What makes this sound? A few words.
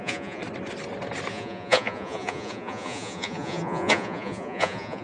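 paper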